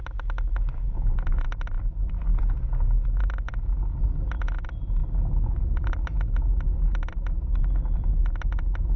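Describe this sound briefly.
Heavy wind rumble with irregular rattling knocks from a camera riding on a moving bicycle.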